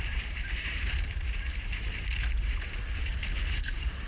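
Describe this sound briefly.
Wind buffeting the microphone and water splashing and rushing along the hull of a one-person outrigger canoe paddled through choppy water.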